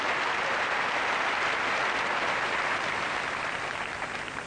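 Tennis crowd applauding after a point: dense clapping that dies away from about two and a half seconds in to a few scattered claps near the end.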